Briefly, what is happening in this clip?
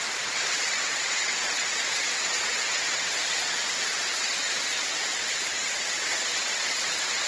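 A waterfall cascading down a rock face. It makes a steady, even rush of falling water.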